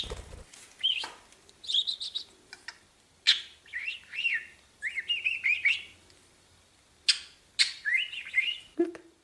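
Budgerigar chirping and warbling: bursts of quick, high, rising and falling chirps, with a couple of sharp clicks among them.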